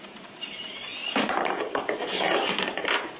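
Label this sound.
machine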